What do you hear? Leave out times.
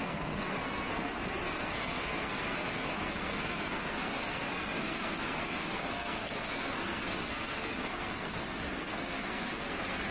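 Muddy floodwater rushing steadily down a flooded street in a storm, a continuous even rush.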